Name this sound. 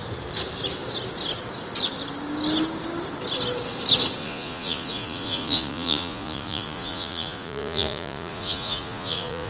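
outdoor ambience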